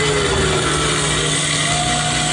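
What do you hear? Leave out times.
Steady electrical hum and whine in a small aircraft cockpit with the engine not yet running.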